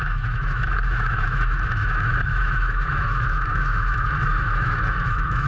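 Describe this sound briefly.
Bobsled running down an ice track, heard from a camera mounted on the sled: a loud, steady rumble and hiss of the steel runners on the ice, with wind.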